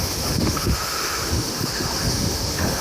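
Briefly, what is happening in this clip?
Outdoor ambience with wind buffeting the microphone in uneven low rumbles.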